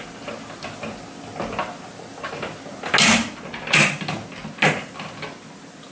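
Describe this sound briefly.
Plastic housing of a Ubiquiti UniFi AC access point being handled and pressed onto its ceiling mounting plate.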